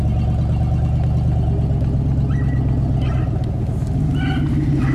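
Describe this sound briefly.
Ford F-150 pickup's engine running, heard from inside the cab while driving slowly.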